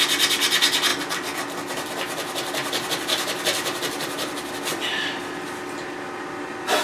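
Rapid back-and-forth hand strokes rubbing on the wooden bandsaw box. They are quick and loud at first, then slow and fade, with a short knock near the end.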